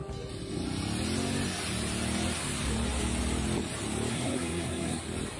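Quad bike (ATV) engine revving up and down several times as it pulls through loose sand.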